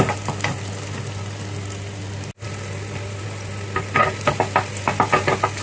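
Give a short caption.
Wooden spatula stirring and tapping in a small nonstick pan of garlic and sliced mushrooms frying in butter: groups of quick clicks over a steady low sizzle.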